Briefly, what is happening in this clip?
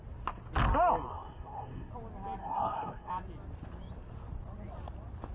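A baseball pitch pops sharply into the catcher's mitt, followed at once by the home-plate umpire's loud shout calling a strike, falling in pitch. Fainter voices follow from the field.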